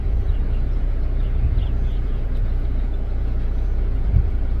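Steady low rumble of wind buffeting the microphone in the storm's gusty winds.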